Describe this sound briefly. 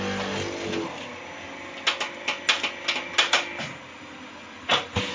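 JKTM concrete block-making machine at work.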